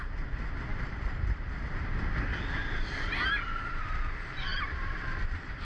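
Roller coaster train rumbling steadily along its track, with riders letting out high-pitched screams several times.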